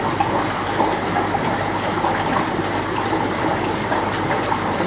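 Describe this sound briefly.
Aquarium filtration water running and trickling steadily, with small splashing crackles and a low steady hum underneath.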